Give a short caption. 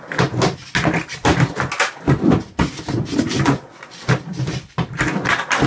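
Skateboard wheels rolling on a concrete floor, with many irregular clacks and knocks of the board hitting the floor and a plastic box as it is ridden onto and off it.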